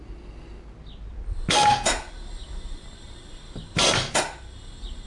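MPS Technology C2 air-driven gas booster cycling while it fills a cylinder toward 220 bar: a pair of sharp puffs about half a second apart, repeating about every two and a half seconds, twice here, as the drive air exhausts at each piston stroke.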